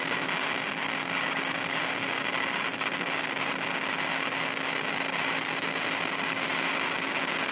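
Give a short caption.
High-voltage arc from an inverter-driven flyback transformer, buzzing and hissing continuously as it plays onto a neodymium magnet.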